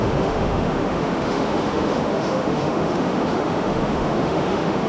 San Isidro lighthouse, wind SW 20 km/h
San Isidro lighthouse is located near Punta Arenas in Chile. It’s the southernmost lighthouse on the mainland continent. Lit in 1904, it’s part of a chain of eight century old lighthouses placed along the shores of the Strait of Magellan.
Punta Arenas, Región de Magallanes y de la Antártica Chilena, Chile, 16 March 2019